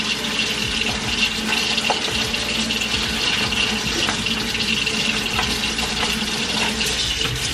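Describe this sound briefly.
Kitchen tap running steadily into a stainless steel sink as a pot is scrubbed by hand, with a few knocks of dishware.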